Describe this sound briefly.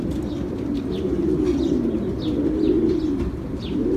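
Many racing pigeons cooing all at once, a continuous overlapping burble.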